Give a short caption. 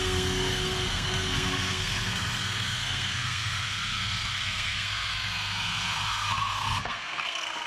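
Handheld electric circular saw running and cutting into a wooden knife handle to shape it, its pitch shifting up and down as the blade bites.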